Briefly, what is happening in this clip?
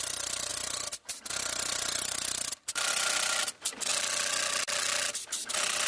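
Hitex robotic hand-tufting machine's tufting gun running, a dense hissing noise that cuts out briefly and restarts many times in quick succession.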